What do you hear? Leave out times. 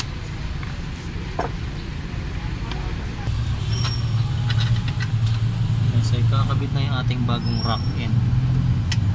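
Auto-repair shop ambience: a vehicle engine running steadily nearby, with metal tools clinking and people talking in the background.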